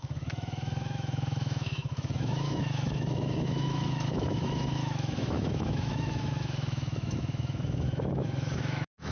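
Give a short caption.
Motorcycle engine running steadily as it is ridden over a sandy track.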